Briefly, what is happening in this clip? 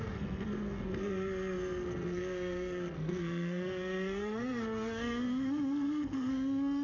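Ligier JS53 Evo3 sports prototype's engine heard from the cockpit under race power: the revs climb and drop sharply at each upshift, and sag and rise again through the slower corners.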